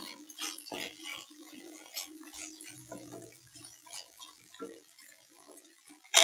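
Wooden spatula stirring and scraping frying shallots, tomato and spices around a kadai, with a light crackling sizzle of the oil. Two louder knocks near the end, over a faint steady hum.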